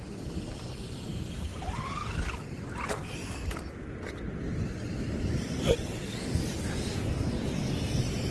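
Radio-controlled model cars driving: a motor whines up in pitch briefly a few times over a steady low rumble, with a few light clicks in the middle.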